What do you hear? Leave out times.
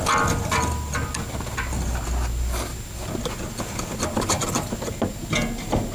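Shovel scraping and knocking at ice and packed snow around a frozen heat pump cabinet, in an irregular run of scrapes and blows.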